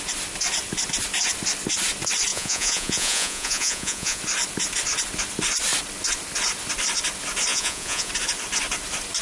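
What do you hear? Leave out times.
Green marker pen writing letters in short, quick strokes: a faint run of scratchy strokes.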